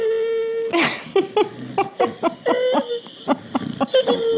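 Boxer dog whining: one steady whine lasting about a second, then a run of short choppy sounds, then two shorter whines near the middle and the end.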